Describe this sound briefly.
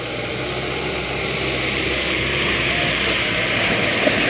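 Mahindra Bolero pickup's engine labouring uphill through deep mud, growing steadily louder as it approaches.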